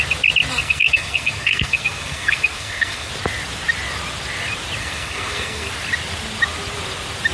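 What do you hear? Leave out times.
Female quail calling.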